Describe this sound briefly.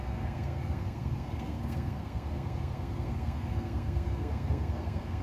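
Forklift engine idling steadily, a continuous low rumble with a steady hum.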